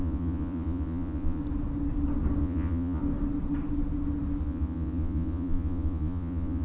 Soundscapes > Urban
AMBTown Road by the water with few cars, distant ferry late in the evening, Karlskrona, Sweden
Recorded 15:27 09/11/25 It’s a dark November evening on the quiet side of Bryggarberget. You can hear the water lapping and individual leaves moving. In the beginning the ferry arrives across the water, letting off cars. Cars pass by on the road from time to time, and one bike. A heron flies past at #5:59. Zoom H5 recorder, track length cut otherwise unedited.